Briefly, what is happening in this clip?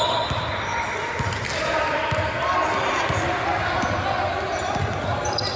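Basketball game sounds in a large, echoing gym: a ball bouncing on the hardwood court while players and spectators call out.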